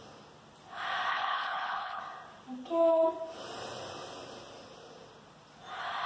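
A woman breathing slowly and audibly while holding a forward-fold stretch. There is a breath about a second in and another near the end, with a brief voiced sound, like a short sigh, about three seconds in.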